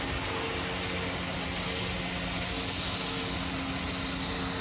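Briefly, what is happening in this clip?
Cummins ISB diesel engine of a rear-loader garbage truck idling steadily.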